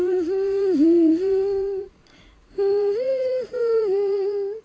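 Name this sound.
humming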